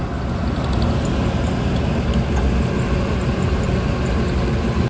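A steady machine running, with a few light ticks over it, cutting off suddenly near the end.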